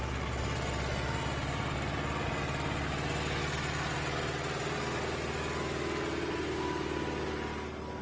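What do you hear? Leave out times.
Farm tractor's diesel engine running hard under heavy load as it drags a harrow through the soil, blowing black smoke.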